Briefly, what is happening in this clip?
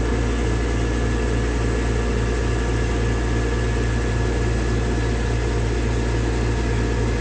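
Tractor engine running steadily to drive a borewell drilling rig, a deep, even hum.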